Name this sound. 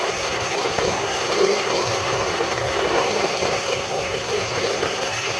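angle grinder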